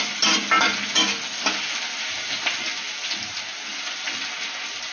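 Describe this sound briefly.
Chopped onion sizzling as it fries in hot mustard oil in a metal kadai, with a metal spatula scraping and clicking against the pan as it is stirred.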